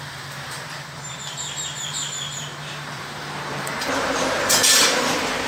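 Kitchen sounds at a stove: a steady low hum, and a bird chirping a quick run of short notes in the background. From about three and a half seconds in, a rising rustling noise with one brief, loud rush of noise about four and a half seconds in.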